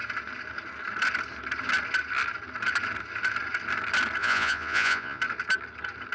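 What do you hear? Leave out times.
Rally car at speed on a loose gravel stage, heard from inside the cabin: its engine running hard under load, with a constant clatter of gravel and stones striking the underside and wheel arches.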